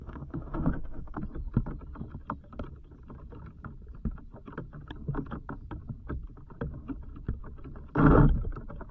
contact microphones on a single reed
Lithuania, 5 July 2017, 14:45